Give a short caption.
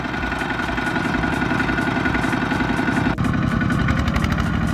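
Kubota ZT120 single-cylinder diesel engine of a two-wheel walking tractor, running steadily while the tractor is bogged in deep mud.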